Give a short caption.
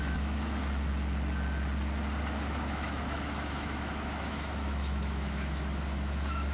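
Komatsu D58E crawler dozer's diesel engine running steadily and loudly.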